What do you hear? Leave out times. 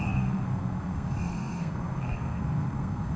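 A woman snoring softly and steadily.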